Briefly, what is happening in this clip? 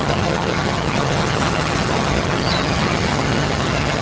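Harbour ambience.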